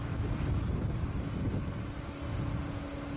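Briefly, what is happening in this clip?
Jet engines of a Boeing 737 airliner on the runway.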